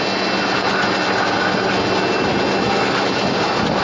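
Diesel locomotive idling steadily, with a brief low knock just before the end.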